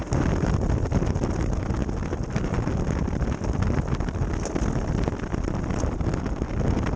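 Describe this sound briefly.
Ice boat sailing over clear lake ice: steady wind rushing over the microphone together with the low rumble of the runners on the ice.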